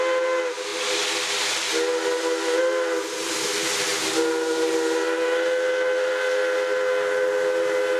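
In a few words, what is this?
steam whistle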